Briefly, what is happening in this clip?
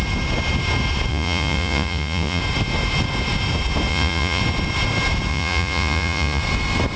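Brammo Empulse R electric motorcycle cruising at a steady highway speed of about 64 mph in fourth gear: the electric motor and drivetrain give a steady high whine of several held tones over heavy wind rush and road rumble on the microphone.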